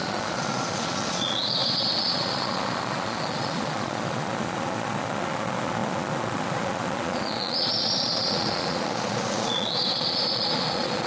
Birds and ambiance
Forest near a town. The bird sounds from the forst combine with the ambiance of the town.